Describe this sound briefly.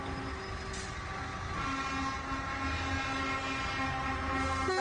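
Truck air horns sounding in repeated long blasts at several different pitches over the low rumble of truck engines.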